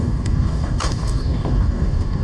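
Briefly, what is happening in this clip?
Steady low rumble of water and wind at a microphone sitting right at the water's surface.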